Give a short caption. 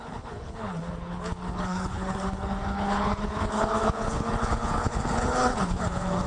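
Race car engine heard from inside the cockpit, pulling hard at high revs. The engine note steps down and back up several times through the run as gears are changed and the car brakes and accelerates.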